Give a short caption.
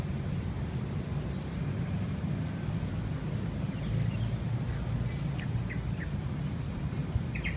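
Small birds chirping in short, scattered calls over a steady low rumble and a faint steady high whine.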